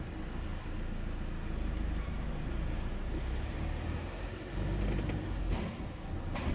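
Car engine and tyre rumble heard from inside the cabin while driving, steady and low, with a couple of brief knocks near the end.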